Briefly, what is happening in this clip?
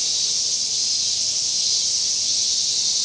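A steady summer chorus of cicadas, a dense high-pitched hiss that keeps on without a break.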